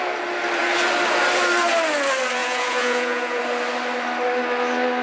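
600cc supersport racing motorcycle passing at racing speed: its high-revving engine builds in loudness, drops in pitch as it goes by about two seconds in, then holds a steady note.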